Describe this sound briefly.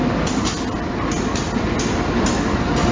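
CC201-class diesel-electric locomotive (GE U18C) running close by. Its engine gives a loud steady drone, mixed with irregular metallic clicks and clacks.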